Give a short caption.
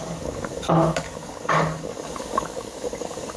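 Meat-and-potato curry bubbling in an electric cooker pot: a steady simmering crackle.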